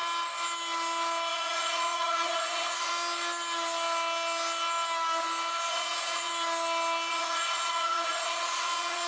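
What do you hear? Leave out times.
Homemade wood copy-milling machine running, its cutter motor giving a steady whine that does not change in pitch, with a continuous rasping of the rotary cutter shaving a wooden lure blank.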